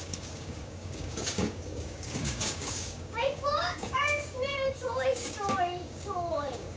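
Wrapping paper crinkling and tearing as a toddler unwraps a present. From about halfway through, the young child makes high-pitched babbling sounds without clear words.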